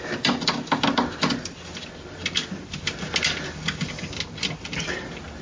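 Light, irregular clicks and taps of metal and plastic parts as a washer-dryer's drum motor is pushed back into its mounting and a bolt is fitted into its lug.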